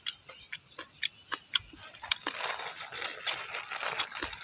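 Sharp clicks, then from about two seconds in a thin plastic bag crinkling and rustling as it is handled and opened.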